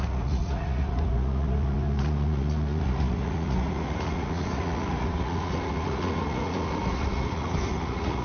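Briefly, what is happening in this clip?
Fendt 820 Vario tractor's diesel engine running under way across maize stubble while pulling a grain overloading wagon.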